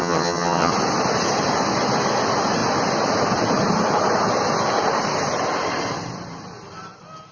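Passenger coaches of an express train rushing past at speed, a steady rush of wheels on rails, fading out near the end.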